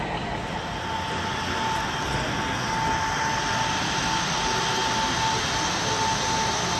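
Steady background noise of a large exhibition hall at a model train show, with a thin, steady high whine setting in about one and a half seconds in.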